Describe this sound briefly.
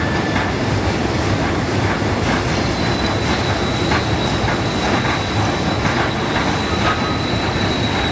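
Continuous loud noise of a steel rolling mill line fed by a billet induction heating furnace.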